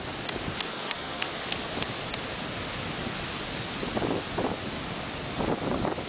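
Strong wind buffeting the microphone over surf breaking on a beach. A run of faint quick ticks sounds in the first couple of seconds.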